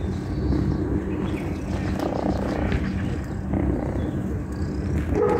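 Domestic cat purring faintly up close, with one short louder sound a little before the end.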